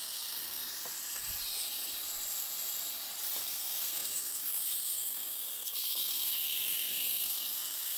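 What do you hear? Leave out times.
Small wind-up toy engine's clockwork motor whirring as it runs across a tabletop: a steady, high-pitched whir.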